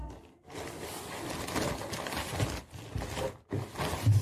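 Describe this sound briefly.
Plastic courier bags being handled and crinkled.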